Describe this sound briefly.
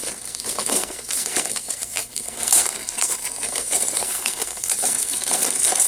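A cardboard phone retail box being opened by hand: rustling and crinkling of the packaging, with sharp snaps and clicks of cardboard and plastic all through.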